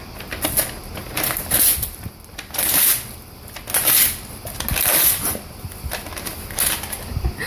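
Golden retriever tearing paper coupon flyers with its teeth: a string of short paper rips roughly a second apart, with crinkling of paper between.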